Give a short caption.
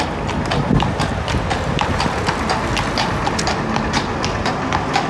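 Hooves of a carriage horse clip-clopping on an asphalt road.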